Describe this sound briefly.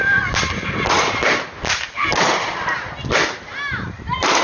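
Multi-shot aerial fireworks firing.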